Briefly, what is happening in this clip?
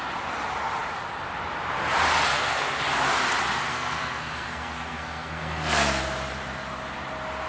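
Jet engine noise from a landing Airbus A340-300's four CFM56 turbofans, swelling and easing as it touches down.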